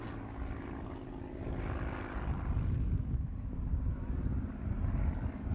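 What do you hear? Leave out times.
Supermarine Spitfire's Merlin V12 piston engine droning as it flies a display pass.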